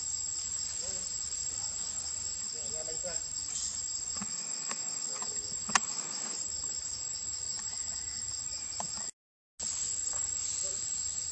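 Steady high-pitched drone of forest insects, with one sharp click about five and a half seconds in. The sound cuts out completely for about half a second near the end.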